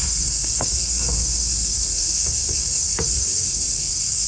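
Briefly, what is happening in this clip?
Steady chirring of crickets.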